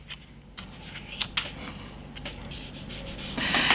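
Hands rubbing and pressing freshly glued paper card flat on a cutting mat: a light, papery rubbing with a few small taps, louder for a moment near the end.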